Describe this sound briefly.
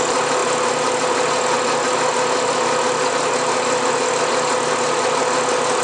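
Vertical milling machine running with a quarter-inch end mill slotting a steel vise body in light 0.025-inch-deep passes: a loud, steady machine hum.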